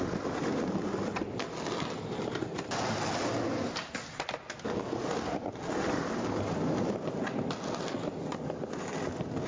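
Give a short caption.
Skateboard wheels rolling over rough concrete, with sharp clacks of the board popping and landing. The rolling noise breaks off abruptly several times.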